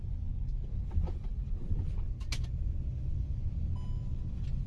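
Car interior while driving: a steady low rumble of engine and road noise heard from inside the cabin, with a few faint clicks.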